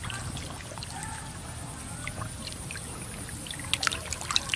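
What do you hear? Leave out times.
Fish splashing and wriggling through a shallow trickle of muddy running water, with scattered small splashes over a steady low rumble.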